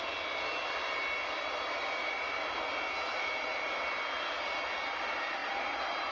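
The four Progress D-18T turbofans of an Antonov An-124-100 running on the ground as the freighter taxis: a steady jet rush with several steady high whining tones over it.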